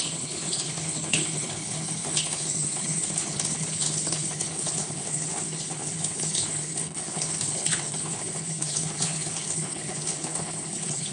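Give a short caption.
Water running steadily into a bath, with many small splashes and drips as wet hands move through the water.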